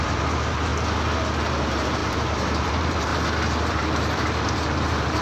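Citrus washing-and-polishing line running: a steady low machine hum with a continuous rattle of the roller conveyor and the oranges rolling over it.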